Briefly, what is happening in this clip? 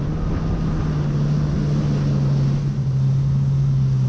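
Jet ski engine running at speed.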